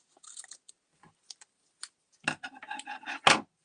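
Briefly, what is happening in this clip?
Paper rustling and crinkling as a magazine cutout is trimmed and handled over a thick art journal.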